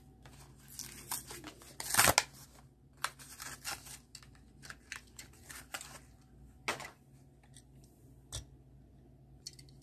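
A Hot Wheels blister pack being torn open: a run of tearing and crinkling of cardboard backing and plastic bubble, loudest a couple of seconds in, then scattered rustles and a few sharp clicks.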